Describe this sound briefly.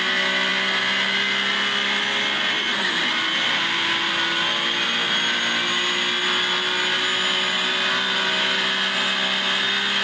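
Simulated sports-car engine sound from a phone speedometer app, accelerating hard through the gears. The pitch climbs and drops at each shift, the shifts come further and further apart, and after the last one it holds a high, nearly steady pitch at top speed.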